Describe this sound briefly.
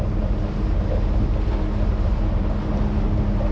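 Venice vaporetto water bus under way: a steady low engine hum under water rushing past the hull, with wind buffeting the microphone.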